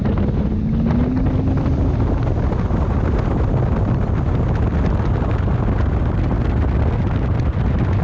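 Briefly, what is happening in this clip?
Wind buffeting the microphone over the Evinrude E-Tech 150 two-stroke outboard driving an aluminum bass boat at speed across choppy water.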